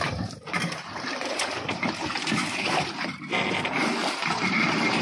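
Sea water sloshing and splashing against the side of a moored wooden fishing boat, an uneven rushing wash.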